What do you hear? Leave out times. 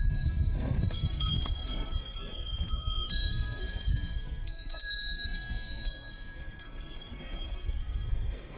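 Cattle bells ringing at several different pitches as cows and bullocks walk and drink on wet rock, over a low rumble.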